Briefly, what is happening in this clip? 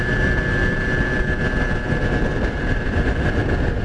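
Yamaha 110SS motorcycle engine running at a steady cruising speed, with heavy wind and road noise on the camera microphone.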